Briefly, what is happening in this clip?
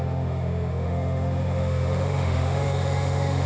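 ATV engine running under load as the quad is driven through snow, the revs easing off and climbing again several times.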